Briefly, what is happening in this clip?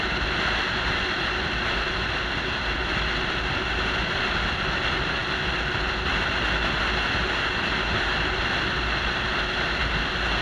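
Steady rush of wind and road noise at highway speed, heard on a camera mounted on a car's roof, with a deep rumble of wind buffeting underneath.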